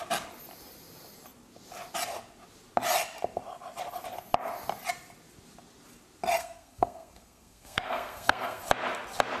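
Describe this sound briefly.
Chef's knife cutting zucchini into thin julienne strips and slices on a plastic cutting board: rapid strokes tapping the board, in runs broken by short pauses.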